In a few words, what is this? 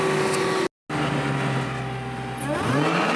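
car burnout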